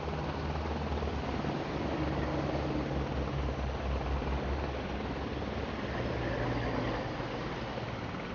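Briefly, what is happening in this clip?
Helicopter flying low nearby, its rotor beat and engine running steadily throughout.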